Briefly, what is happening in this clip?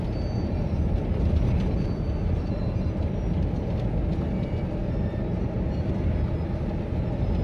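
Steady low rumble of engine and tyre noise from a vehicle driving along a rough, patched country road, with a few faint knocks.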